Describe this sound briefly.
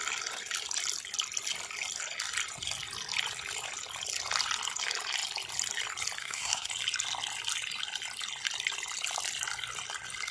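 Groundwater flowing steadily out of a borewell's broken PVC casing pipe and spilling onto muddy ground. The bore is overflowing by itself with no pump running, because the water table has risen after heavy rains.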